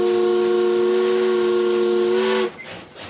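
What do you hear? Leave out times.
Steam locomotive's chime whistle blown from the cab.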